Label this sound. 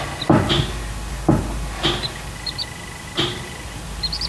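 bird chick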